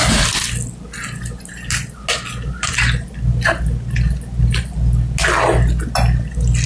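A spatula stirring and scraping wet, steaming vegetables and noodles around a pan, in short irregular strokes over a faint steady low hum.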